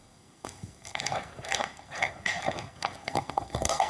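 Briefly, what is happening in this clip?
Wet corn dog batter being stirred in a glass mason jar.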